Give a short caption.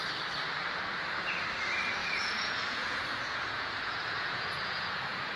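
Small birds chirping in short, scattered calls over a steady rushing background noise.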